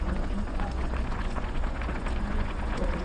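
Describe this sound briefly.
Busy restaurant hubbub: indistinct voices blending into a steady din, with frequent small clinks of dishes and utensils.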